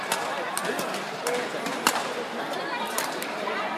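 Badminton rally: several sharp racket strikes on the shuttlecock, the loudest about two seconds in, over steady hall chatter.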